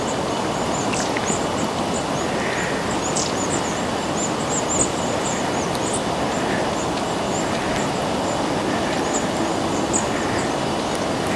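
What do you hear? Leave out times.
Small songbirds calling in winter: many short, high-pitched chirps scattered through.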